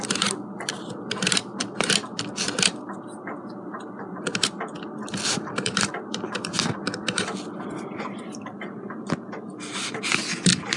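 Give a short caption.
Irregular light clicks and taps of close-up handling as grease is worked into the coils of a steel clock-type mainspring in its barrel. The clicks come in small clusters and are scattered among quieter stretches.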